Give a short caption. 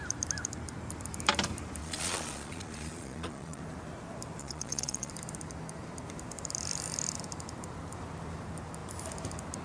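Shimano Stella 2500 spinning reel ticking in short quick runs, several times.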